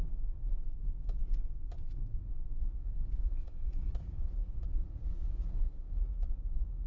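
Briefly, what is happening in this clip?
Steady low rumble of a vehicle driving along a rough road, with scattered clicks and rattles.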